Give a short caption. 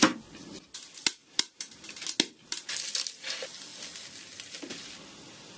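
Coarse sea salt poured into a foil-lined pan: a dense run of sharp crackles and ticks of grains and foil.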